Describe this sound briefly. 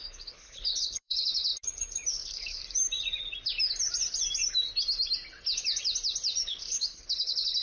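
Birds singing.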